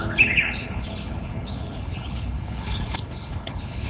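Wild birds chirping, with two short, louder calls about half a second in, over a low rumble of outdoor ambience.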